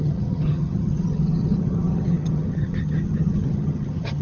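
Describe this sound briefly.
Low, steady outdoor background rumble.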